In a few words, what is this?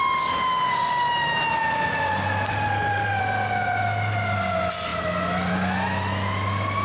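siren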